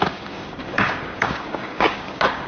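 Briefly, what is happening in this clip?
Sharp chops of a blade striking a thin wooden pole.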